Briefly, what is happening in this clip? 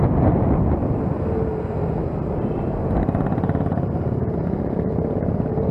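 Royal Enfield single-cylinder motorcycle running at road speed, heard from the rider's mounted camera: a steady engine drone mixed with heavy wind rush on the microphone.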